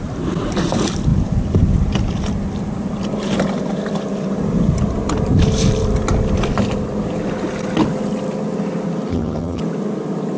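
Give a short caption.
Wind buffeting the microphone and water against a bass boat's hull, a rumble that comes and goes in gusts. Scattered knocks and clicks come from gear being handled on the deck.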